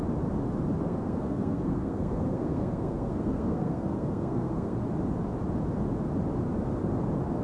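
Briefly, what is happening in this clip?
Jet airliner cabin noise in flight: a steady, even low rumble of engine and airflow noise as heard inside the cabin, with little in the high range.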